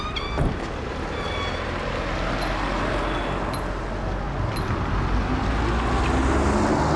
Berlin: Vermessungspunkt Friedelstraße / Maybachufer - Klangvermessung Kreuzkölln ::: 28.01.2013 ::: 16:54
Berlin, Germany, 28 January 2013